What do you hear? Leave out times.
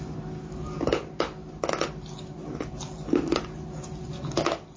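A person biting and chewing a grey paste close to the microphone.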